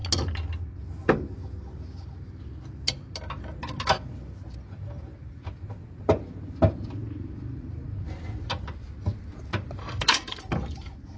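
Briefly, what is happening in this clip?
Irregular metallic clinks and knocks as a pry bar levers a stuck front lower control arm out of a Honda Accord's suspension, working it side to side.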